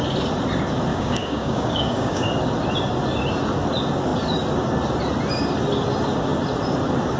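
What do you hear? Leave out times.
Songbirds chirping: many short, high chirps scattered throughout over a steady background hiss, with a few faint clicks.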